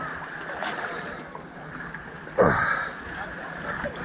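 Small waves lapping and sloshing against the rocks at the water's edge, with one sudden louder slosh about two and a half seconds in.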